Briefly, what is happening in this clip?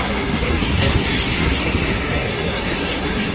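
Container freight train of articulated container wagons rolling past: a steady rumble of wheels on rail.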